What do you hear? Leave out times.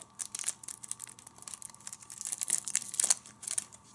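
Fingernails picking and scratching at the plastic shrink wrap along the top edge of a DVD case, making scattered short crackles and clicks.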